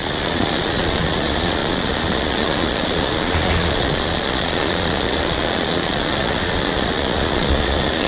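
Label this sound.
ambient noise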